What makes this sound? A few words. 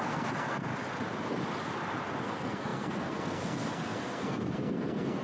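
road traffic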